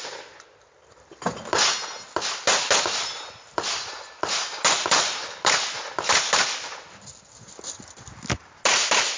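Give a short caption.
Pistol shots fired in quick strings of two to four, with short pauses between strings, some answered by the ringing clang of steel targets being hit.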